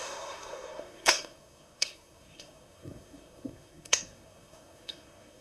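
Close-miked hand handling at an eating table: a soft rustle, then three sharp clicks and several fainter ticks and soft squishy touches as fingers pinch pieces off a mound of fufu.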